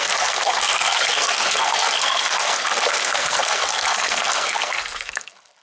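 Running, trickling water with many small splashes, starting suddenly and fading out over its last half second or so.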